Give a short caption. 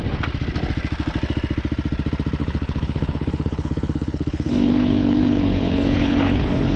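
Dirt bike engine running under load on the trail, the revs rising and falling with the throttle.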